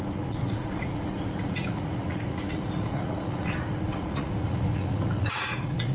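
Spoon and chopsticks clicking lightly against a stainless steel rice bowl, with one sharper metal clink about five and a half seconds in.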